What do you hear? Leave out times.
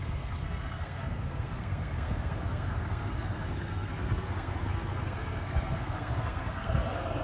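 Chevrolet Silverado 3500 pickup's Duramax V8 turbodiesel idling steadily.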